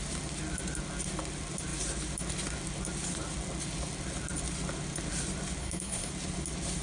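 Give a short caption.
Knitting needles clicking and tapping faintly and irregularly as a row of stitches is purled, over a steady low hum.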